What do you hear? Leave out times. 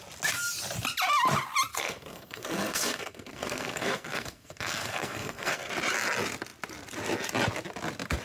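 Inflated latex twisting balloons being twisted and handled, rubbing and squeaking against each other and the fingers in irregular bursts.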